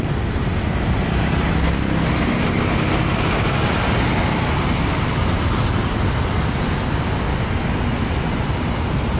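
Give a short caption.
Steady city street traffic, with cars and motorbikes driving through an intersection as a continuous rumble.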